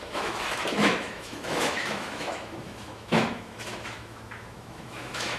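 Clear plastic bag crinkling and rustling in about four short bursts as a plucked chicken is handled and bagged.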